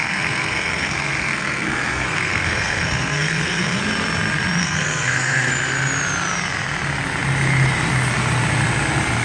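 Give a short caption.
Electric machine polisher running steadily against car paint, its motor whine wavering in pitch as the pad is worked across the panel.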